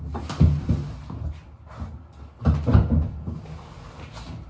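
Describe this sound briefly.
Several knocks and scrapes from hand work on the exposed wall board behind removed tiles. The board is dotted with dabs of tile adhesive.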